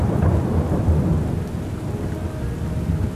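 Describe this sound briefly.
Rolling thunder rumbling over steady rain.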